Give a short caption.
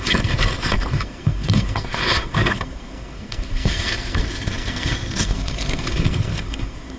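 Fingers squeezing and crushing a piece of cured construction foam, giving quiet, irregular bursts of crisp crunching and crackling with short pauses between squeezes, a meringue-like crunch.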